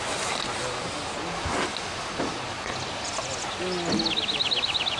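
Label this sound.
songbird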